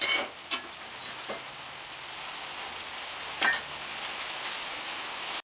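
Steady rain falling, with a few sharp clicks and clinks over it, one with a brief ring; it cuts off suddenly near the end.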